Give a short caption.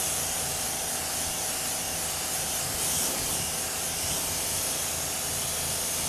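Pressure washer lance spraying a fan of water across a car's door panel: a steady hiss of spray with a faint hum underneath.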